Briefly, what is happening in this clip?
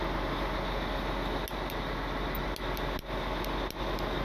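Heavy wrecker's diesel engine idling steadily, with the hiss of a handheld propane torch thawing a frozen part on the truck.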